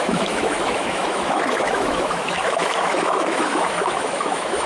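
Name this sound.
river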